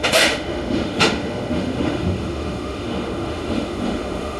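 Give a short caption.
Steady low hum of a stopped train's onboard equipment heard from inside the car.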